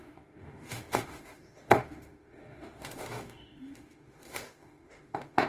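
Kitchen knife chopping drumstick (moringa pod) flesh on a plastic cutting board: about eight irregular knife strikes, the loudest a little over one and a half seconds in.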